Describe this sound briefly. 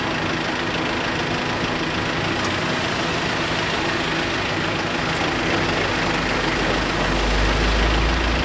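Engines of queued motor vehicles idling steadily.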